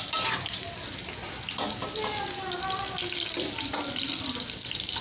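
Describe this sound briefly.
Chopped ginger and garlic sizzling in hot oil in a metal kadai, browning, with a slotted spatula stirring and knocking against the pan now and then.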